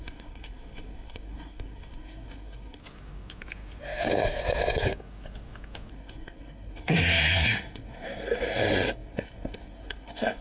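Close-up eating sounds: quiet chewing and wet mouth clicks, then three loud, airy slurps of stew broth drunk straight from a small aluminium pot, about three and a half, six and a half and eight seconds in.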